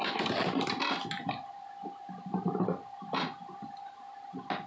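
Handling noise from fitting a laptop LCD panel into its lid: scattered light clicks, taps and rubbing of fingers and plastic as the panel is pressed into place, with a few sharper clicks. A faint steady hum runs underneath.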